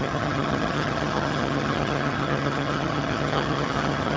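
Diesel locomotive engine chugging steadily as it hauls a passenger train slowly in, with a fast, even low throb under a dense engine noise.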